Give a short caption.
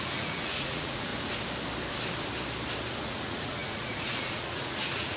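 Steady rustling of leaves in the tree canopy, with faint brief high-pitched sounds now and then.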